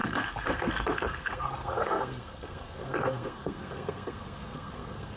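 A quick run of sharp knocks and clicks, then a couple of softer rustling sounds, as a small bass is unhooked with pliers at the side of a kayak.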